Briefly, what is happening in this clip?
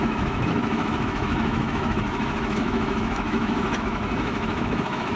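Mini tractor's small engine idling steadily.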